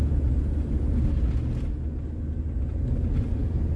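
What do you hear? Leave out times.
Steady low rumble of a vehicle driving along a road: engine and road noise, with no change in pace.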